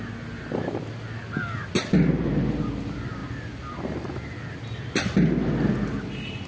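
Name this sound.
drum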